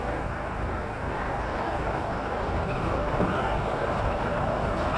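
Fire engine running steadily close by, a low even hum with hiss over it; one small knock about halfway through.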